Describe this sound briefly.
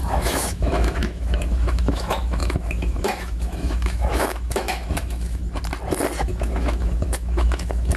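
Close-miked eating: wet chewing and lip smacking over soft braised tuna roe and potatoes, with irregular sharp clicks from a metal fork. A steady low hum runs underneath.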